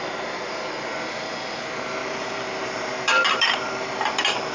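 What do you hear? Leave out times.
A steady background hum.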